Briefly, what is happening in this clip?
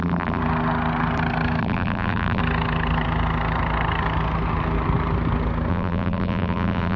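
Small light helicopter hovering, its engine and rotor running steadily with a low hum.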